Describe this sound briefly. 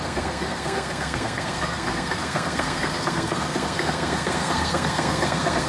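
Komatsu D155AX crawler bulldozer's diesel engine running steadily as it pushes material, with a dense, rapid clatter from the steel tracks.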